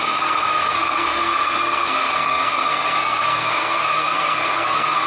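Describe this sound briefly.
2015 Yamaha FJ-09's 847 cc inline three-cylinder engine being started.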